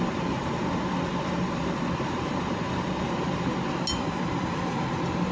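Steady drone of a ferry's engines and ventilation, heard inside the ship, with one short sharp click about three and a half seconds in.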